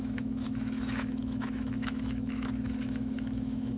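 Soft crackling and rustling of potting mix and a thin plastic cup being handled as a plantlet is firmed into its pot, with many small irregular clicks. A steady low hum runs underneath and is the loudest thing throughout.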